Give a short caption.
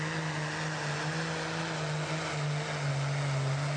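Pro Stock pulling tractor's single-turbo diesel engine running flat out under load as it drags the weight sled.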